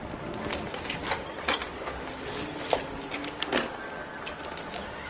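Scattered light clicks, knocks and rattles of things being handled, while the scooter's engine is not running.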